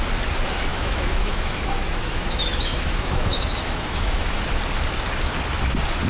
Soundscapes > Nature
20250312 Collserola River Birds Person Dog Calm Perfect Chill
Birds, Perfect, Person, Dog, Collserola, Chill, Calm, River